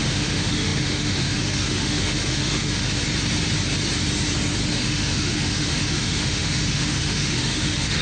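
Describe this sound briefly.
Compressed air hissing loudly as a semi truck drive tire is aired up through its air chuck to seat the bead, over the steady hum of an air compressor.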